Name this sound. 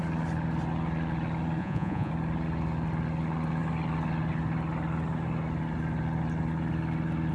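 engine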